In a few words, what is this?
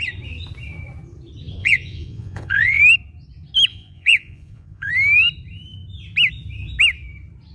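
babbler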